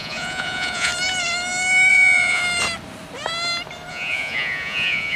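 Stray cats, a black kitten among them, meowing insistently for food: one long drawn-out meow lasting about three seconds, a short call, then further meows overlapping near the end.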